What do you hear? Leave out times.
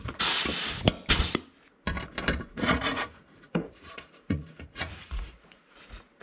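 Hand-tool work on aluminium sheet-metal aircraft parts.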